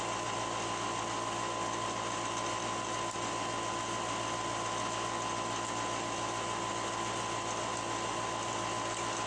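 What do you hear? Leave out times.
Steady machine hum and hiss with a constant thin whine, unchanging throughout, like a running fan or air-conditioning unit in a small room. A few faint clicks, from handling the shrimp and plate, sit on top.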